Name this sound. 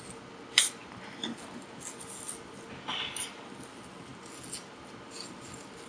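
lens paper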